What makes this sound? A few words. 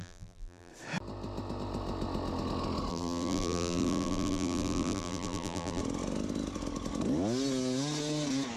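motorcycle engine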